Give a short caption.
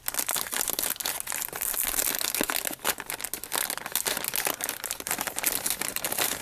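Clear plastic packaging crinkling and rustling as it is handled and opened.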